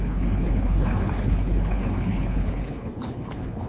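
Loud low rumble of busy city street traffic, then, near the end, a horse's hooves clip-clopping at a walk on the street.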